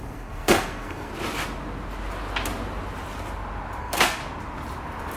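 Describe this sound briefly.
Gear being set down in a pickup truck's bed.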